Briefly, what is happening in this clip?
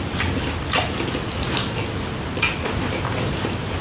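Eating rice by hand: fingers squishing and mixing rice on a banana leaf, with chewing and lip-smacking.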